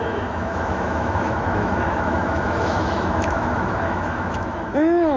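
Steady low rumbling hiss of background noise, even throughout, with a short 'mmh' of tasting near the end.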